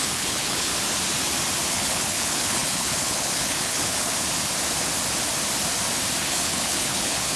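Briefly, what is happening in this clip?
Broad curtain waterfall pouring into a river pool: a steady, even rush of falling water that holds at the same level throughout.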